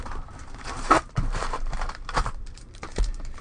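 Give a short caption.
2015 Bowman Draft foil trading-card packs being torn open and crinkled by hand, in repeated bursts of tearing and rustling with short sharp crackles between them.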